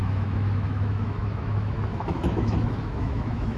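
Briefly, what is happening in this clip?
Road traffic: a motor vehicle's engine hum over low street rumble.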